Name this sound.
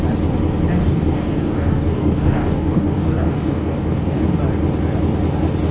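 traffic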